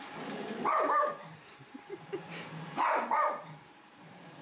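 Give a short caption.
Small dog barking at a robot vacuum: two quick double barks.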